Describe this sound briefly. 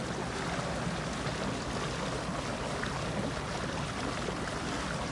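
Steady rush of wind and waves on open, choppy water.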